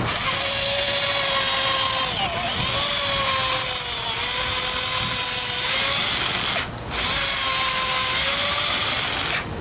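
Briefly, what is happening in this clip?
Corded electric drill boring holes with a 3/16-inch bit into the old wooden handle stuck in a sledgehammer head's eye, to break the wood out.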